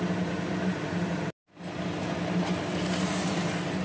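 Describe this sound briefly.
Steady mechanical hum from a kitchen appliance.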